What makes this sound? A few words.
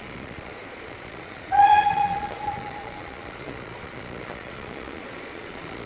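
train whistle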